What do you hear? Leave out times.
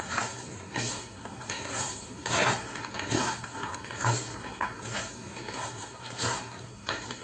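Shredded cabbage and carrot being tossed together by gloved hands in a bowl.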